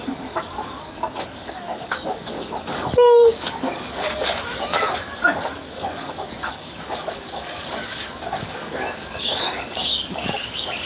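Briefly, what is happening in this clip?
Chickens clucking faintly in the background.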